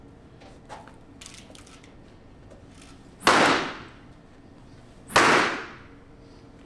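A Titan LED 4-foot LED tube slammed down onto a cardboard-covered table twice, about two seconds apart, each a sharp smack that dies away over about half a second. The tube does not break and stays lit.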